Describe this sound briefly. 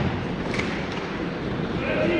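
Ice hockey play in an indoor rink.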